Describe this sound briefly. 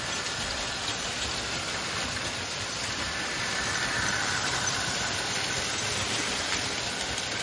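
Märklin HO model trains running on the layout: a steady rumble of their motors and wheels on the track.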